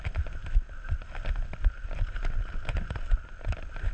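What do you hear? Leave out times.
Mountain bike rattling and clattering over a rough dirt trail at speed, with wind rumbling on the camera microphone. A constant buzzing tone runs underneath.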